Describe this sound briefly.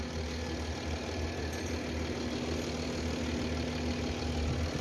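Mercedes-Benz V6 diesel engine idling steadily.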